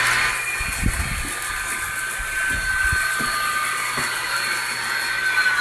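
Model train diesel locomotive running along the layout track: a steady electric-motor whine over a low hum, its pitch sagging slightly near the end, with a few short low knocks.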